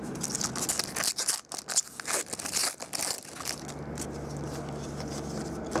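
Foil trading-card pack wrapper crinkling and tearing as it is handled and ripped open, with quick crackles and rustles and cards flicked through by hand.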